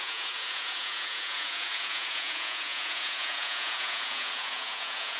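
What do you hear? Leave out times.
Prewar Lionel tinplate toy train running on its track: a steady whir and rattle of the locomotive's motor and the wheels on the metal rails, rising and falling gently in loudness as the train laps the loop.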